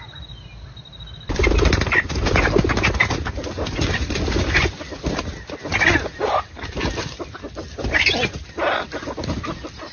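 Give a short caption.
Red junglefowl roosters.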